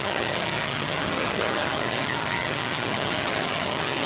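Steady, even hiss of rain falling on the ground, with voices faint over it.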